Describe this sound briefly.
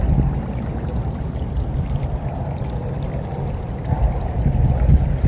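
Storm runoff from a buried yard drain, welling up through a submerged grate and running down a stone-lined open drain channel.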